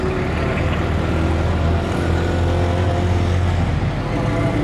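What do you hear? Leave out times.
Diesel locomotive engine running as the express train approaches: a steady, low mechanical drone that slowly grows louder as it comes closer.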